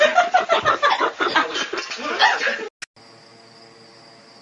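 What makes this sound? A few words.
voice and hum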